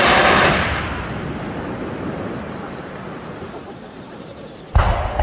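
Fireworks: an aerial shell's burst of sparks gives a rush of crackling that swells and fades over about a second. About four and a half seconds in comes a single sharp bang, then a smaller pop.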